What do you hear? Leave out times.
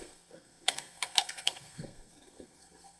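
Computer keyboard typing, faint quick keystrokes in short bursts with gaps between them.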